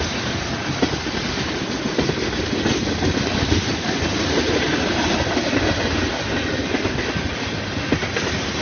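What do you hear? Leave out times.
Railroad tank cars of a freight oil train rolling past. It makes a continuous rumble, with frequent knocks and clatter from the wheels and couplers.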